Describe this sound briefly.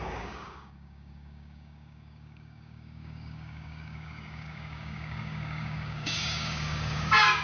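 Semi trucks driving past one after another, their engine and tyre noise swelling and fading with each pass.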